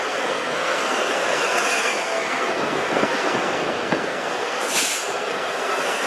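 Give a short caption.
TTC streetcar running on street track, heard from aboard.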